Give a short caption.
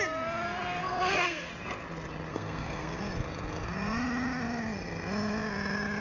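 HPI Savage nitro RC monster truck engine revving up and down over and over as the truck is driven around a dirt track, its pitch rising on the throttle and falling back when it lets off.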